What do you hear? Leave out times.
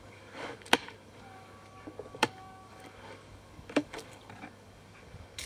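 Metal hive tool prying and scraping at the wooden box and frames of a mini beehive: a series of sharp clicks and knocks.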